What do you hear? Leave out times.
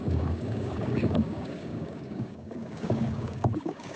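Water splashing and sloshing around a Viking Profish 440 sit-on-top kayak in the shallows as a person climbs aboard and sits down, with several sharp knocks against the hull.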